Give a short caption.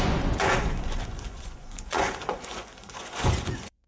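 Cat-o'-nine-tails whip lashing a raw ham on a wooden stand.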